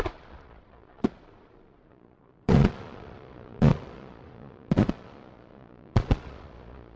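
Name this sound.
fireworks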